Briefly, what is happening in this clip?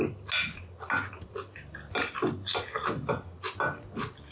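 Close-miked eating of Chapagetti black-bean noodles and green-onion kimchi: wet chewing and mouth sounds, with a wooden spoon and chopsticks scraping and clicking against a ceramic plate.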